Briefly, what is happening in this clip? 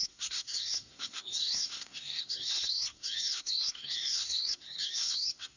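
A dense, noisy chorus of many small birds chirping and calling over one another without a pause, from a bird-lure recording used to draw in small birds. The calls are high and quick.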